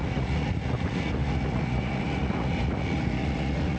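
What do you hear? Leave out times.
Vehicle engine running steadily while driving, with wind noise on the microphone.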